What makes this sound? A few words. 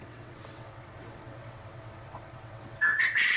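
quail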